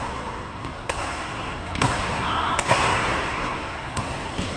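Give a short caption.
Badminton rackets striking a shuttlecock in a fast doubles rally.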